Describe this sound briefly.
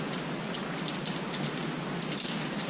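Scattered light clicks and taps of hands handling a long LED strip board on a workbench.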